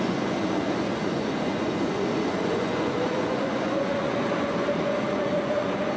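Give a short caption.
Stationary electric trains running their cooling blowers, a steady loud hum.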